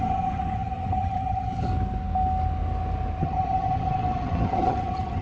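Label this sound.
truck engine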